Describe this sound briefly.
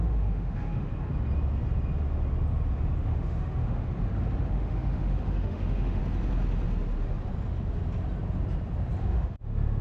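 Street traffic noise from passing rickshaws, motorbikes and a bus: a steady, rumbling wash of engines and tyres.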